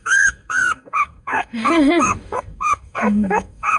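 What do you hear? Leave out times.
Two-week-old Lemon Beagle puppies crying for their mother.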